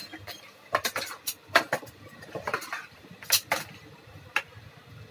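Irregular light clicks and taps, about ten over the few seconds with quiet between, from fabric panels and hands being moved about on an industrial sewing machine's table while the machine stands still.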